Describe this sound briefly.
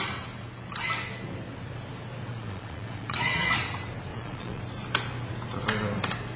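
Automated stamping-die rig running: a steady machine hum with intermittent sharp clicks and short hissing bursts, about seven events spread over the stretch.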